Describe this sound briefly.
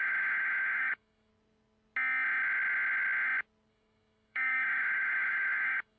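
Emergency Alert System SAME header.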